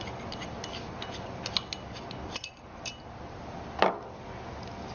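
Light metallic clicks and clinks of a stainless-steel sampler valve and its fittings being handled as the shroud is slid off it, with one louder knock about four seconds in.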